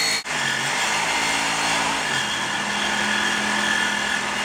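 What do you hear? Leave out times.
Handheld electric saw cutting into a part clamped to a bench, running steadily with a high whine.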